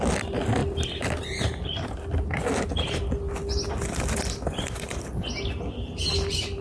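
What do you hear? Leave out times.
Guinea pigs chewing plants and flowers, a steady run of crisp crunches, clicks and rustles, with short high chirps here and there and a faint steady hum underneath.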